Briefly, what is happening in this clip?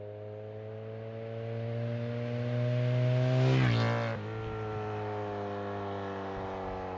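A motorcycle engine approaching under acceleration.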